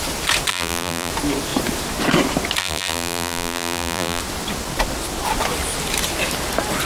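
Hush of a silent crowd with a few faint, sharp clicks, two quick pairs about a half and two and a half seconds in and a single one later.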